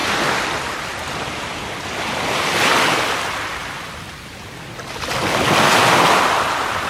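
Ocean surf: waves rushing in and washing back, swelling three times about three seconds apart.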